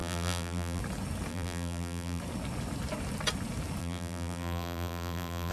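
A pot of broth bubbling on the boil, a steady watery bubbling with a few light clicks. A faint steady tone joins about two-thirds of the way in.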